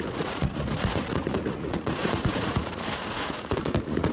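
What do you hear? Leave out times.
Fireworks display: a dense stream of bangs and crackles from shells bursting overhead.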